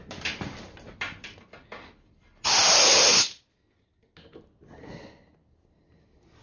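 A single short blast of compressed air from an air nozzle, a loud hiss under a second long, blown under a rubber handlebar grip so it slides onto the motorcycle's throttle tube. Quieter rustling and handling of the grip come before it, and a few small clicks after.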